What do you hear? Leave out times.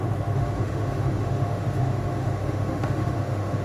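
A steady low hum, the loudest thing throughout, under a few soft taps and scrapes of a wooden spatula stirring mung bean stew in a nonstick pan on a gas hob.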